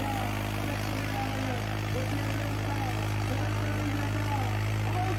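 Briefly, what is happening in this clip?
Tractor engine running steadily at an even, unchanging pitch, with the murmur of a crowd's voices behind it.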